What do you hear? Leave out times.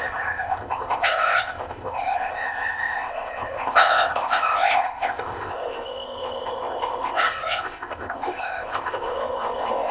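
A flock of Black Old English Game chickens clucking and calling over one another, with rooster crowing among the calls.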